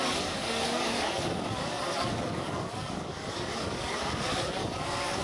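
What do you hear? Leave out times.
A pack of large-scale radio-controlled 4WD off-road buggies racing. Their small two-stroke petrol engines rev up and down over one another as the cars accelerate and brake around the track.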